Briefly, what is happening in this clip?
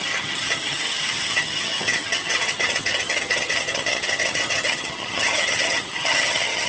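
An engine running, played back through a phone's speaker; to the listeners it sounds a little worn out.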